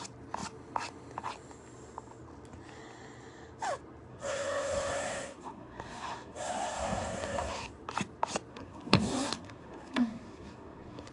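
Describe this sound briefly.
Fingernails tapping and clicking on a plastic squeeze tube in quick, irregular taps.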